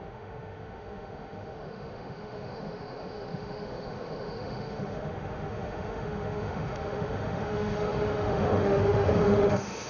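HŽ class 1141 electric locomotive hauling a freight train of tank wagons on a curve, its running sound with a steady mechanical hum growing louder as it approaches. About nine seconds in, the sound switches abruptly to a louder, hissing rush of the train passing close by.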